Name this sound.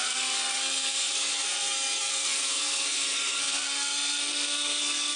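blender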